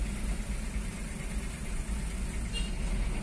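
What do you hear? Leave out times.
Steady low engine rumble on a ferry's enclosed vehicle deck, heard from inside a car.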